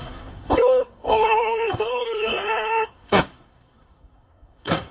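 Boots of a marching national flag guard stamping down in unison in goose step, each stamp a sharp crack, spaced irregularly about half a second to a second and a half apart. About a second in, a long, drawn-out shouted drill command is held for nearly two seconds over the stamps.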